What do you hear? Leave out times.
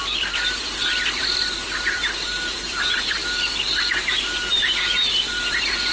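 Night chorus of insects, with crickets chirping continuously and high.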